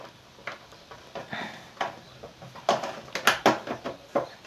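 Light clicks and rustles of hands threading the upper thread through the take-up lever and tension guide of a Singer household sewing machine, the clicks coming more often in the second half.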